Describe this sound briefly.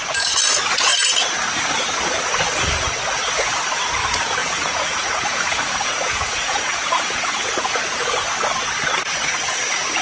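Steady trickle of running water under a faint, steady high-pitched whine.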